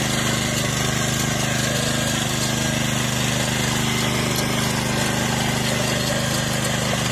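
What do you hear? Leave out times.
Small air-cooled engine of a walk-behind power weeder (rotary tiller) running steadily as its tines churn through soil.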